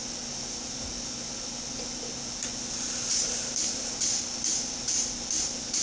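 Ketchup dispenser's pump cycling as the button is held, pushing sanitizer solution through the lines: a click about two and a half seconds in, then short hissy pulses about twice a second. A steady hum sounds throughout.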